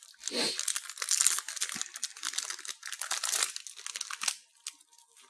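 Plastic snack wrapper of a cream rusk packet crinkling and tearing as it is pulled open by hand, a dense crackling that thins out about four seconds in.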